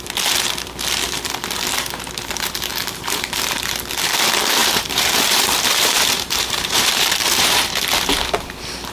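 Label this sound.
plastic packaging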